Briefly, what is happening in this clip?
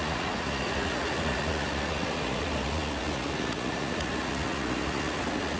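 Outdoor packaged air-conditioning unit running in cooling mode with its service panels open: a steady, loud mechanical hum and whir from the compressors and fan, with a few faint clicks.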